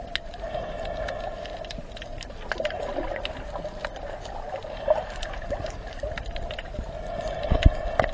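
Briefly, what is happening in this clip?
Water sloshing and gurgling against the side of a boat in repeated swells, with a few knocks.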